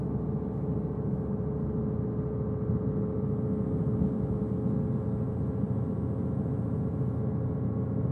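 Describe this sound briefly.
Diesel multiple unit heard from inside the passenger car while moving slowly: the underfloor diesel engine runs steadily with a constant whine over a low rumble from the running gear.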